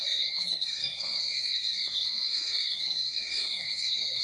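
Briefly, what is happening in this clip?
Festival fireworks: a continuous run of overlapping whistles, each falling slightly in pitch.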